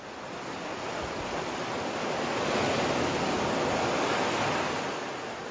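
Ocean surf: a rushing wash of waves that fades in, swells to its loudest around the middle and eases off slightly toward the end.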